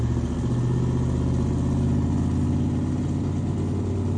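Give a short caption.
Twin-turbo LSX-block V8 of a C5 Corvette drag car making a full-throttle pull on a chassis dyno, on about 9 pounds of boost.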